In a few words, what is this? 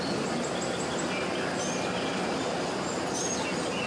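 bird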